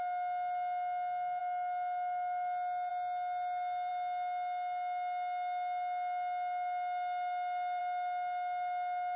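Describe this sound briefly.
Darley Model 2 electromechanical tornado siren sounding one steady tone at full speed, holding its pitch throughout, during a test.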